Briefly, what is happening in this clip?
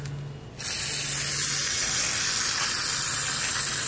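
Aerosol parts cleaner hissing out through its straw nozzle onto small drum-brake hardware.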